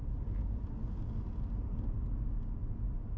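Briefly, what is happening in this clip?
A car driving at speed: steady low road rumble from tyres and engine, with no change in pace.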